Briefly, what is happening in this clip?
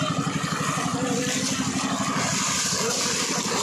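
Small boat engine running steadily with a fast, even putter that holds one speed, with faint voices behind it.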